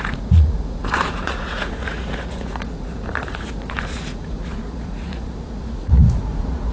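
Parchment baking paper faintly rustling and crinkling as it is peeled back and flattened, with two soft low thumps, one near the start and a stronger one near the end.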